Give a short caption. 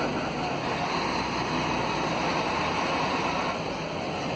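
Mercedes-Benz OM457LA six-cylinder diesel of an O500 UA articulated city bus, heard inside the passenger cabin as the bus pulls away under acceleration.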